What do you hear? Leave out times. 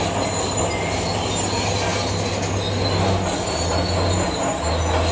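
Zoomlion crawler bulldozer working, its diesel engine a steady low drone, with a high metallic squeal from its steel tracks.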